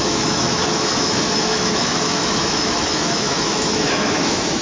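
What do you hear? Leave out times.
Steady machinery hum in a CNC workshop.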